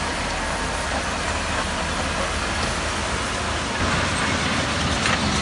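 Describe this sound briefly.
Heavy diesel earthmoving machinery running steadily under load, with a deep engine rumble and scattered metallic clanks and rattles.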